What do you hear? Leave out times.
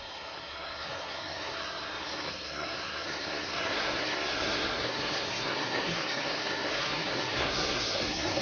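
Snow plow truck engine running.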